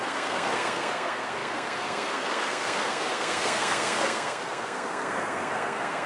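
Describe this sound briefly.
Sea waves breaking on a beach.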